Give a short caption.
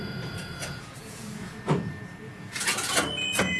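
Stationary tram from inside the driver's cab.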